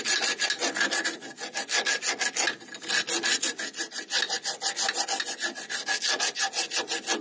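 Round file rasping quickly back and forth inside the rusted guide-pin bore of a brake caliper, scraping out rust, with a short pause about two and a half seconds in.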